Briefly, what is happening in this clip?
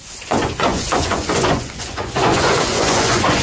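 Straw rustling and crackling, with soft grunting from a Kunekune sow lying in labour in the straw. Starts just after a brief silence.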